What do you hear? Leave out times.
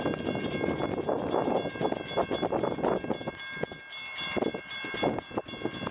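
Railroad grade-crossing warning bell ringing steadily in evenly spaced strokes, over changing background noise. The crossing signals are activated, warning of an approaching train.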